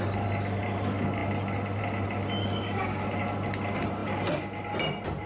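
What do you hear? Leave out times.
Milkbot milk vending machine running with a steady hum as it dispenses milk into a glass bottle.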